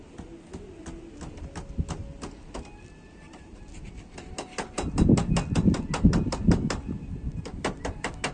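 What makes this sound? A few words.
clicking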